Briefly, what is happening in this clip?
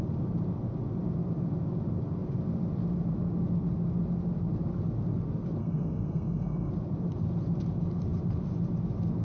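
Engine and tyre noise inside the cabin of a car driving along a hill road: a steady low drone.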